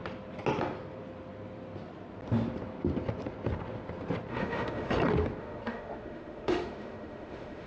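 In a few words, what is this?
ratchet wrench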